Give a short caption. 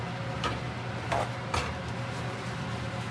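A few sharp metallic clinks of a frying pan being handled on a glass cooktop.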